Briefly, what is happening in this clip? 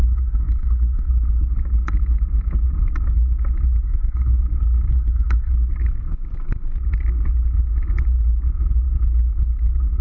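Mountain bike riding along a dirt trail, heard through a camera microphone riding with the bike: steady low wind buffeting on the microphone over tyre noise, with scattered sharp clicks.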